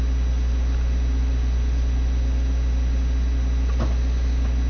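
Steady low electrical hum from the recording setup, with a single faint click about four seconds in.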